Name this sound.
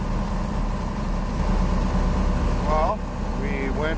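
boat engine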